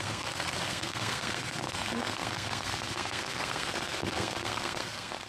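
Steady fine patter like light rain falling outdoors, with a few sharper knocks scattered through it, the loudest about four seconds in. It cuts off abruptly near the end.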